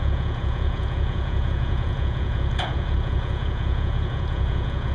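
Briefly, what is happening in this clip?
Boat engine running steadily at low revs, a constant low rumble.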